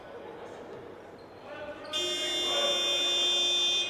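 Basketball scoreboard buzzer sounding one steady, shrill tone for about two seconds, starting about halfway through, signalling the end of a timeout.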